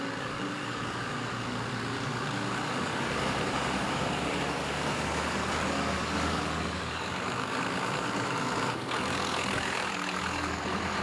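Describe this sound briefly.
Cummins 5.9 diesel engine of a school bus running steadily while the bus drives, the engine warmed up.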